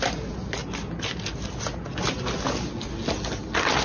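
Paper wrapping rustling and crinkling as a stack of books is lifted out of its packaging, with scattered small clicks and a louder rustle near the end.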